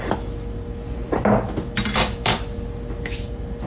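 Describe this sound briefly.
A handful of short wooden knocks and clacks as a lidded bamboo container is set down on the counter and a pair of chopsticks is laid on a wooden cutting board.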